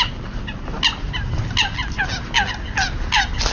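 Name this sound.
footsteps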